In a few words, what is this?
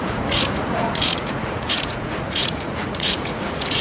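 ratchet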